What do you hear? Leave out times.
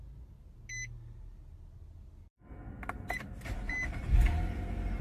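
Nissan Maxima dashboard warning chime.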